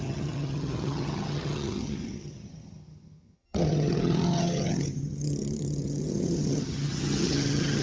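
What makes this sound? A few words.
motorcycle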